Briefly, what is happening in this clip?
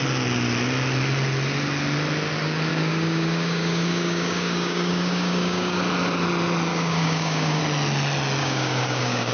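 Turbocharged 466-cubic-inch diesel of an altered farm pulling tractor at full throttle under the sled's load.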